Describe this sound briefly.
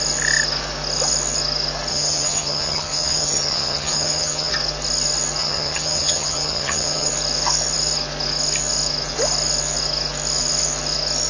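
Night insect chorus: a high, evenly pulsing chirring over a steady low hum.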